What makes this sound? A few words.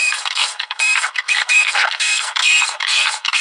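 cordless screwdriver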